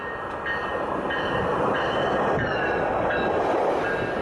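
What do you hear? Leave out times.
GO Transit bilevel commuter train passing close by at speed.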